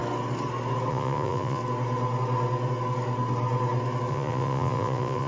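Hamilton Beach stand mixer running steadily, its wire whisk beating cake batter in a steel bowl.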